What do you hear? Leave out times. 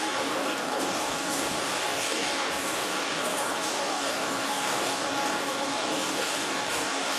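Wire coiling machine running steadily, laying wire into a caged coil: a loud, even mechanical noise with a few faint steady tones running through it.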